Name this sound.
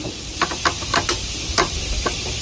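tape measure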